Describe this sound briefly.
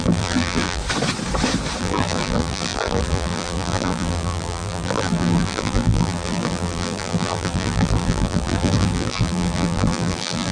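Bedding being handled: sheets and covers rustling and flapping, with scattered sharp clicks and knocks.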